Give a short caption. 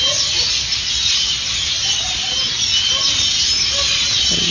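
Outdoor nature ambience: a steady high hiss with scattered short chirps throughout.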